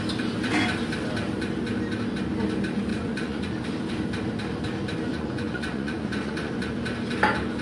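Steady hum and roar of commercial kitchen equipment, with faint light clicks of metal spatulas tossing rice in a wok.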